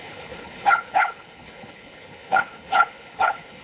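A dog barking five times: two quick barks, then after a pause three more.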